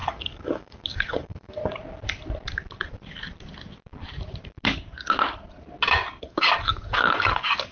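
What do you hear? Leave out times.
Biting and chewing pieces of a small red clay pot (diya): a run of sharp, irregular crunches as the hard clay breaks between the teeth, with quieter chewing between bites.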